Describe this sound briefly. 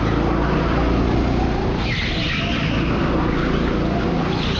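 Onboard sound of a rental go-kart lapping at speed.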